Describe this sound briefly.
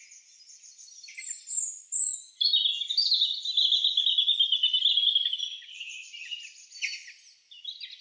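Songbirds singing in separate high phrases of chirps and trills, with quiet gaps between.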